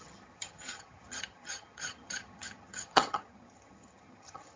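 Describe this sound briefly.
Small parts of a lamp socket being handled and pulled apart.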